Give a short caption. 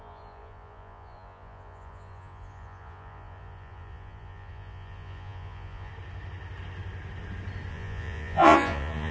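A diesel grain train's horn gives two short blasts.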